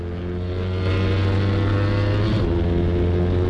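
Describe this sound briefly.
Motorcycle engines racing.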